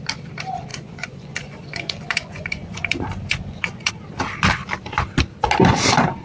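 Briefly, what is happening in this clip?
Irregular small clicks and taps of a screwdriver and fingers working the terminal screws and wires of a plastic switchboard.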